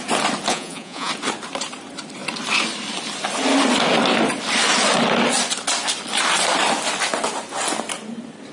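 Painted canvas being ripped and pulled off wooden stretcher frames by hand: crackling tearing and rough handling, loudest between about three and a half and six and a half seconds in.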